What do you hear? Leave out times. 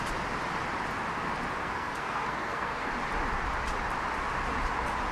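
Tram running along its rails: a steady rolling rumble of wheels on track, with a low hum that comes and goes.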